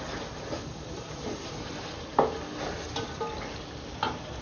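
Chicken masala sizzling as it fries down in an aluminium pot, stirred with a wooden spatula. A few short knocks and scrapes of the spatula on the pot sound over the steady sizzle, the sharpest about halfway through.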